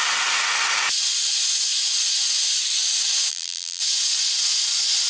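Small right-angle grinder with a sanding disc abrading truck body paint and sheet metal, a steady high hiss as it feather-edges the paint back from the rust-out. The lower part of the sound drops away about a second in.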